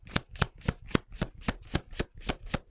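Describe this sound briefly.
Tarot deck being shuffled by hand.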